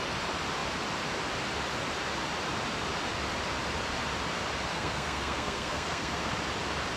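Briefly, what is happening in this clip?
Steady, even rushing of river water, starting abruptly a moment in.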